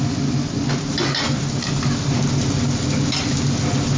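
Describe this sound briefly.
Food sizzling in a steel wok over a high gas flame as it is stirred and scraped with a metal ladle, with repeated clinks of the ladle against the wok. A steady low hum runs underneath.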